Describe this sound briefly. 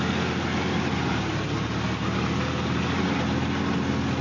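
Sonalika DI-50 RX tractor's diesel engine running steadily at an even speed while the tractor drives along, heard from the driver's seat.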